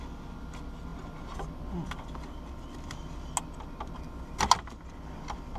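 Plastic wiring-harness connectors being unclipped and pulled from the back of a factory car radio: scattered small clicks and rattles, the loudest pair about four and a half seconds in.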